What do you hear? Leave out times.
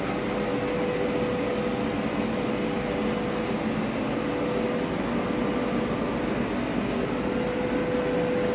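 A steady, even rushing noise with a constant hum running through it.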